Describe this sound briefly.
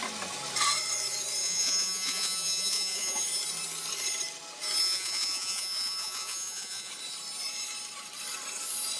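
An old cast-iron band saw running and ripping wooden boards: a steady whine with a hiss from the blade in the wood. The sound shifts abruptly a few times.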